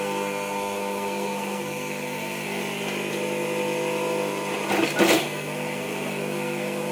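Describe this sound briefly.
Steady hum of an industrial sewing machine's motor running between seams.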